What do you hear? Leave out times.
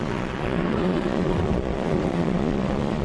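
Loud, steady street noise, a dense rumbling hiss with no single clear source standing out.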